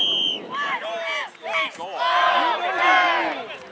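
A referee's whistle blown in one short, steady blast at the very start, followed by players shouting and calling out across the field.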